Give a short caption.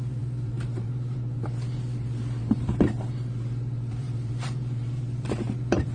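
A steady low hum, with a few light knocks and clinks scattered through it.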